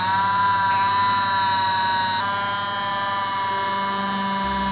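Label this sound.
rotary tool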